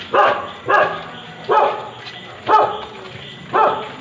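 A dog barking repeatedly, about one loud bark a second.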